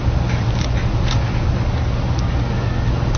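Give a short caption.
A steady low hum, with faint, scattered small clicks and rustles from fingers handling a phone's circuit board at the power button.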